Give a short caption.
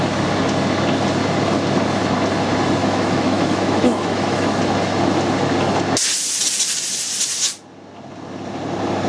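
Metal lathe running under power while a single-point tool cuts an 8 TPI screw thread: a steady machine hum with gear whine.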